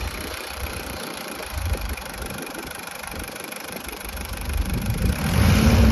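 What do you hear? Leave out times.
Toyota HiAce KZH106's 1KZ-TE 3.0-litre four-cylinder turbodiesel starting and running, heard from the cab.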